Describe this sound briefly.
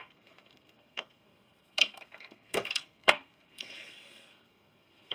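Metal clicks and clanks as the return springs are levered off a BSA B31's front brake shoes with pliers and the shoes and parts are handled on the brake plate and set down on a workbench.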